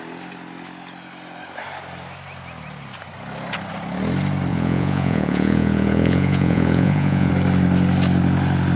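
1985 Toyota 4Runner's engine pulling at low, steady revs as the truck crawls up a rocky dirt trail, quieter at first and growing much louder about halfway through as it climbs closer.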